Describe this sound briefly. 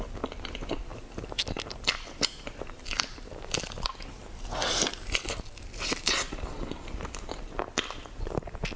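Close-miked biting and chewing of soft, cream-layered chocolate crepe cake eaten by hand: wet mouth sounds and many small clicks, with a few louder bites scattered through.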